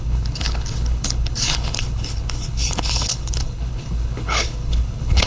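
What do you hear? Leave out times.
A trading card being slid into a rigid clear plastic holder.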